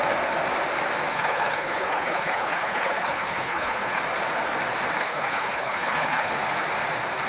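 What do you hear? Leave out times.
O-gauge model train cars rolling past on three-rail track.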